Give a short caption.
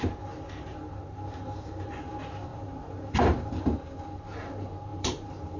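A few scattered knocks and clicks from handling things in a kitchen.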